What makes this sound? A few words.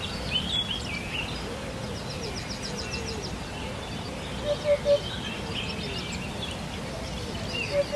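hoopoe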